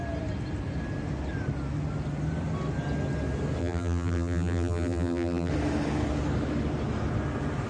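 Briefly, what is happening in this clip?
Busy road traffic: vehicle engines running, with car horns honking, a siren-like wail that rises and falls, and people's voices in the crowd.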